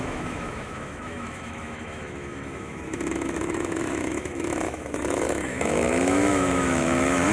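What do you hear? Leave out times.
Motocross bike engine heard from on board during a race, revving hard and rising and falling in pitch as the throttle is worked over the rough track.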